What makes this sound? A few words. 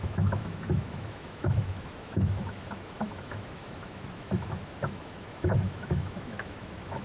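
kayak hull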